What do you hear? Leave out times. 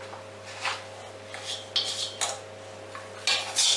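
A metal tablespoon clinking and scraping against a stainless steel mixing bowl while scooping cookie dough: a handful of short clinks.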